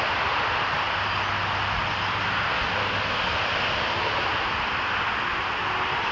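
Steady, even roar of distant motorway traffic, with no single vehicle standing out.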